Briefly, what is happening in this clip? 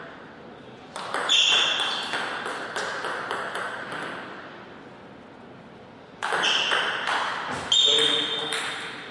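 Table tennis ball clicking back and forth between bats and table in two quick rallies, each with a loud hit that rings with a high ping.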